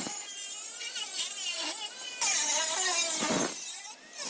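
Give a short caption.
Body-shop noise from metalwork on a crashed car's rear body panels: several runs of rapid clicking or rattling.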